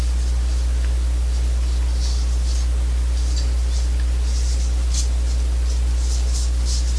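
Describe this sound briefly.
A steady low electrical hum runs under faint, scattered crinkles and rustles of a trading card pack's foil wrapper being handled and opened.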